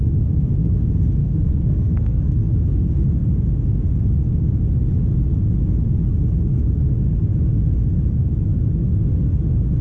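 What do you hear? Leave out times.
Boeing 747 on its takeoff roll, heard inside the cabin: a loud, steady low rumble of the engines at takeoff power and the wheels running on the runway.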